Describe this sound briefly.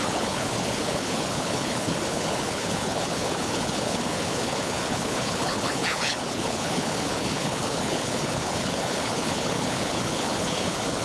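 Small stream cascading over rock slabs: a steady rush of water without a break.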